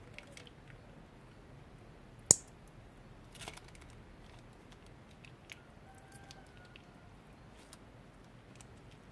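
Soft squishing of slime and crinkling clicks of a plastic piping bag as slime is squeezed out of it, with one sharp click about two seconds in.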